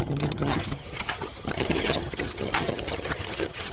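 Handling noise as the camera is moved and set down: a low thump and rumble in about the first second, then rustling with many irregular crackling clicks that thin out near the end.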